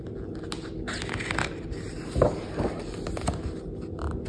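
A page of a picture book being turned by hand: a short paper rustle about a second in, with a few soft taps and clicks as the page is handled and laid flat.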